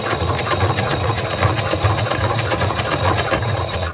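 Domestic electric sewing machine running, stitching through the thick layers of a bag strap, with a rapid, even ticking of needle strokes over its motor hum. It stops suddenly about four seconds in.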